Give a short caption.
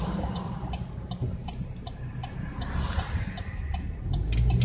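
Car interior while driving.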